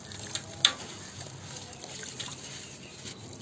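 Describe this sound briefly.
Hands squeezing and crumbling clumps of wet sand in a shallow basin of water.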